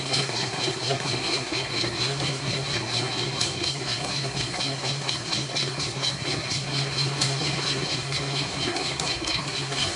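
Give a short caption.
Small battery-wired electric motor and spinning magnet rotor of a homemade magnet-motor rig running steadily: a constant low hum with a fast, even ticking.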